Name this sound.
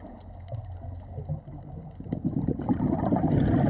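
scuba bubbles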